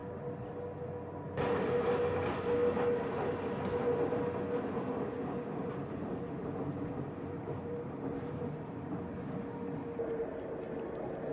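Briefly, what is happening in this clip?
Pilatus Railway electric cog railcar climbing its rack line.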